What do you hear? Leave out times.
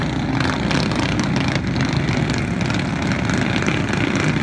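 Several go-karts with 5 hp Briggs & Stratton single-cylinder engines running at racing speed, a steady overlapping engine buzz.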